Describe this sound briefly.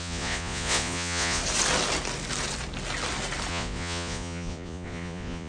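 Kitchen handling sounds: foil packets crinkling and small items knocking against a glass jar, with scattered sharp clicks and knocks.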